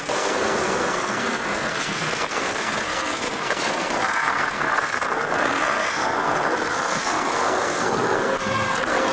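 Skateboard wheels rolling steadily over street pavement, a constant rough noise picked up on a camcorder microphone.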